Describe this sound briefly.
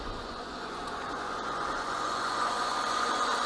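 Lada Niva's engine idling steadily.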